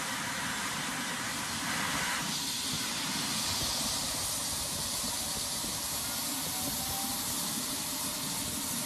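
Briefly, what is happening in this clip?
Eurocopter EC135 medical helicopter spooling up on the ground.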